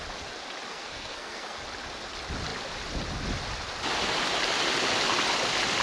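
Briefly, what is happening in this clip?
Steady rushing of water at Kinder Downfall, a moorland waterfall running unusually full.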